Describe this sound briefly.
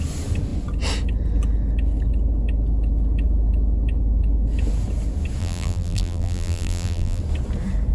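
Steady low rumble of a car's engine and tyres heard from inside the cabin while it creeps along slowly, with a few faint ticks.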